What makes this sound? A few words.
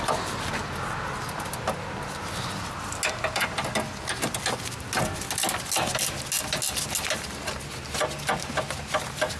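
ratcheting wrench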